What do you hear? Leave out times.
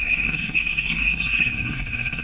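Steady high-pitched insect chorus with short chirping calls scattered over it throughout.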